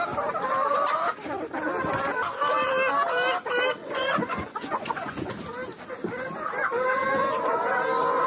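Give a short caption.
A large flock of brown laying hens clucking and calling all at once, a dense chorus of overlapping calls.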